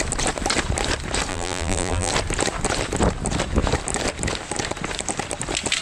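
Quick footsteps on a concrete pier, heard through a body-worn camera as a rapid run of thuds with a low rumble under them.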